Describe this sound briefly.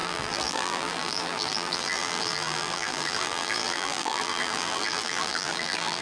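Tennis racket striking the ball on serves.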